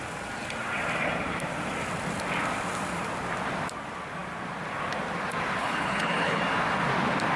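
Twin turbofan jet engines of a Cessna Citation Excel/XLS business jet running as it rolls along the runway after landing: a steady jet roar that grows louder over the last few seconds.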